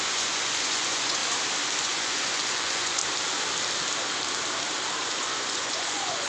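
Heavy cyclone rain pouring steadily onto the ground, puddles and foliage.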